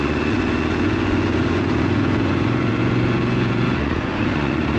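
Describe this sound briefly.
Triumph Scrambler 1200 XC's 1200 cc parallel-twin engine running while riding, heard raw from the bike. Its note rises and falls in steps several times as the throttle opens and closes and the gears change.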